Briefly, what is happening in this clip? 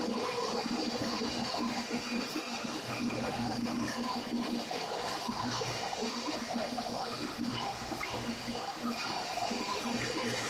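Cloth polishing rag rubbing over a solid-body electric guitar's finish, a faint steady swishing.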